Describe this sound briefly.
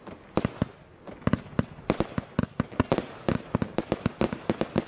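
Multi-shot firework cake (Show of Fireworks JW4002 battery) firing shot after shot.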